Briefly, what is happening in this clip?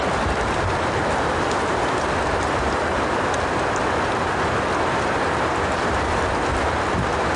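Steady rain falling.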